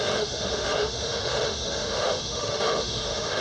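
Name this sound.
fog machine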